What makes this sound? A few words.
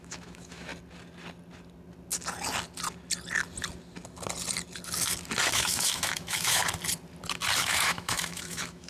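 ice chewing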